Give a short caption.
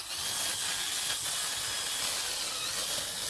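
Corded electric drill spinning a small abrasive sanding disc against carved wood: a steady hissing scrape over the thin whine of the motor.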